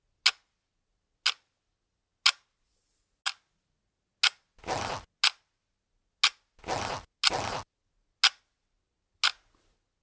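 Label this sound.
clock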